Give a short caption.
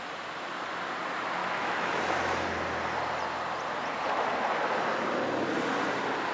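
Steady rushing outdoor noise that swells and fades several times.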